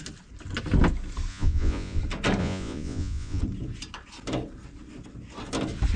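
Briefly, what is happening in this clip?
Handling noise inside a sheet-metal cabinet: scattered clicks, knocks and clunks with rustling.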